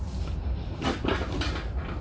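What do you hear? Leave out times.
Sticks of firewood being put by hand into a small steel wood stove, knocking and scraping against the metal firebox and its grate.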